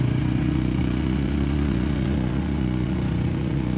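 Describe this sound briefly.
ATV engine idling with a fast even pulse.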